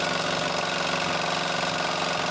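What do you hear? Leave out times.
Mamod SE2 toy live-steam engine, a single oscillating cylinder, running fast with a steady buzzing exhaust beat and steam hiss.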